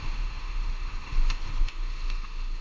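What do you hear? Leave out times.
Motor scooter running at low speed, heard from the rider's seat, with a low, uneven rumble.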